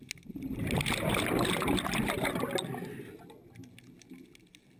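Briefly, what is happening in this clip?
Scuba diver breathing through a regulator underwater.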